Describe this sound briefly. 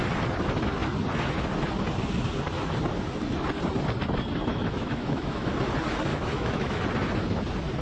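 Wind noise on the microphone of a fast-moving motorcycle, a loud steady rush, with the motorcycle's engine running underneath.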